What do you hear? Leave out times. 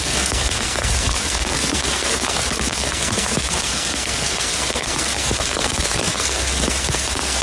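Heavy rain: a steady hiss of rainfall, with drops striking an umbrella overhead as many sharp, irregular taps.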